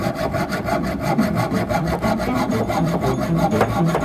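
Hacksaw cutting through a metal water-heater pipe in fast, steady back-and-forth strokes.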